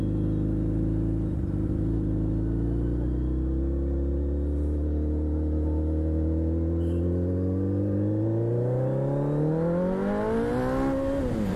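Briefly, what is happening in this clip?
An engine running and changing speed slowly.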